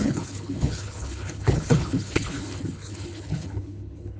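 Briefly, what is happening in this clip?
Kitchen tap running into a stainless-steel bowl of vegetables in a steel sink, with splashes and knocks as hands rub and turn the vegetables under the stream.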